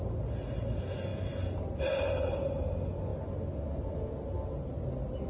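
Low, steady room rumble with a single soft breath from the person filming close to the microphone, about two seconds in.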